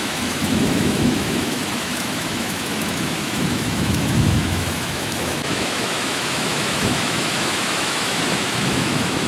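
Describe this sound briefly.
Torrential thunderstorm rain hissing steadily, with rolling thunder rumbling several times over it. The rumbles are low and drawn out, with no sharp crack.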